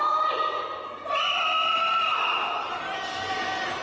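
High-pitched voices calling out in long, drawn-out shouts, held for about a second each and changing pitch from one call to the next.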